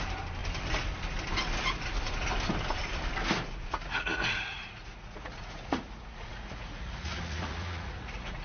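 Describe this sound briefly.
Engine and road noise of a vehicle being driven, heard from inside the cab: a steady low engine hum under tyre and wind rush.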